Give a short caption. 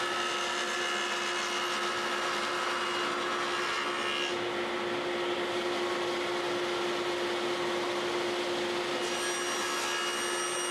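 Shop dust collector running with a steady hum throughout.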